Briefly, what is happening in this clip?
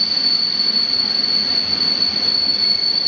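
Passenger train of EP09 electric locomotive and Intercity coaches running in and braking.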